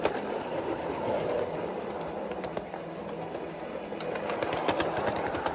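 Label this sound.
miniature steam train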